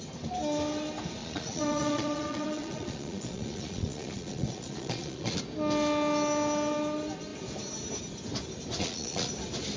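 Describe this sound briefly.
Express train coach running at speed, rattling with sharp clacks over the rail joints.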